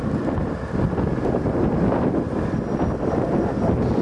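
Wind buffeting the camera microphone in gusts, over a steady low rumble.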